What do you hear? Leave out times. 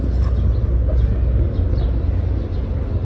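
Chickens clucking in the background over a steady low rumble, with scattered light clicks and taps.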